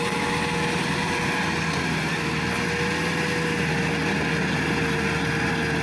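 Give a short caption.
Kubota M6040 tractor's diesel engine working hard in mud, its pitch rising and falling as it revs up and drops back. A steady whine joins in over the later part.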